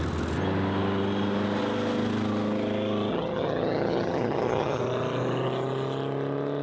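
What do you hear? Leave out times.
Modified cars accelerating away one after another, loud. Each engine note climbs in pitch and drops sharply at each upshift before climbing again through the next gear.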